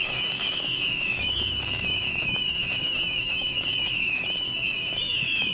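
Fireworks from a mass battery ignition near their end, as the last batteries burn out: a steady high whistle, wavering slightly in pitch, over a faint hiss.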